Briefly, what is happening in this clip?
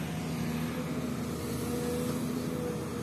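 Diesel engine of an SDLG E6210F crawler excavator running steadily under load as it digs and loads soil into a dump truck. The engine drone stays even throughout, with a few brief swells of hiss.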